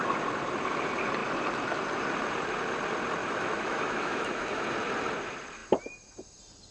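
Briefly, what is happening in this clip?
Chevrolet Silverado 3500 HD pickup towing a horse trailer.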